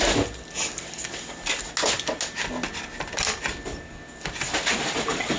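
Foil wrapper crinkling and crackling as it is peeled off a block of cream cheese, in scattered sharp crackles with the loudest about three seconds in.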